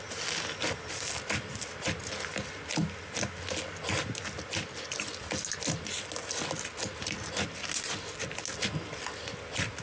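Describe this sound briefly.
A hand pressing into a bowl of small foam beads, a dense run of light crunching clicks.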